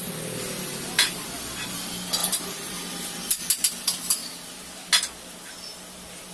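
Steel chuck key clinking and scraping in a lathe's four-jaw chuck as the jaws are adjusted to grip and centre a shaft: a string of sharp metal clicks, thickest about three seconds in, over a low steady hum.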